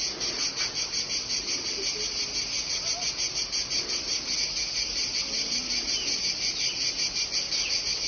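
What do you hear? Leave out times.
Crickets chirping in a steady chorus of high, evenly repeated pulses.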